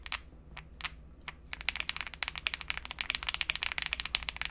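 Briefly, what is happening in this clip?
Fast typing on a Wuque Mammoth75 mechanical keyboard with KTT Kang switches, a PE film sheet and GMK keycaps: a dense stream of keystroke clacks.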